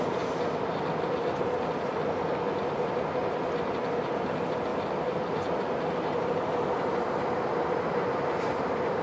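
Steady cabin noise of an Airbus A320 in flight: an even rush of engine and airflow noise with a steady mid-pitched hum running through it.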